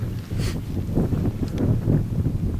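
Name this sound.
shotgun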